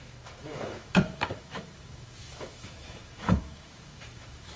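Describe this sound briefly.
Whetstones being handled and set on a stone holder: scattered light knocks and clicks.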